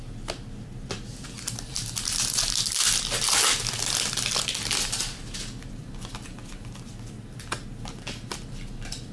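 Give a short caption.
Foil wrappers of hockey card packs crinkling and tearing in three loud bursts, with light clicks of cards being flicked and sorted in between.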